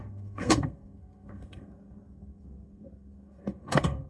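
Multi-fuel boiler's metal door shut with a clank about three-quarters of a second in, after which the steady hum of the running boiler falls away. A few further metal clanks come near the end.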